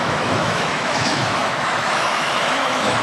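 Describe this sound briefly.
Several 1/10-scale electric 2WD modified buggies racing on an indoor carpet track: a steady, dense mix of motor whine and tyre noise, with occasional short clicks.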